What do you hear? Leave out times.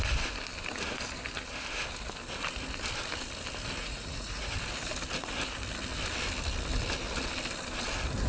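Mountain bike rolling down a loose dirt and gravel trail.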